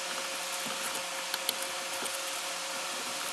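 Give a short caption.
A few faint scattered clicks of a metal Allen key working the bolts of a steering-wheel quick-release hub as they are tightened. Under them is a steady hiss with a faint hum.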